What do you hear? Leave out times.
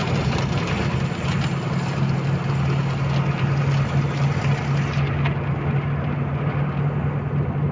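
Old Tata bus's diesel engine running on the road, heard from inside the bus along with road noise.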